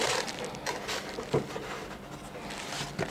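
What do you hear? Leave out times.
Unboxing handling noise: a hard plastic tool case and cardboard boxes being lifted, slid and set down on a table, with scrapes, knocks and rustles.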